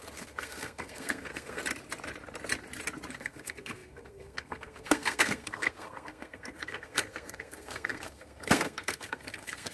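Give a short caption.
Homemade tracked robot's electric drive motors whirring as its cleated tracks clatter over wooden beams, with a rapid run of clicks and several sharper knocks as it climbs.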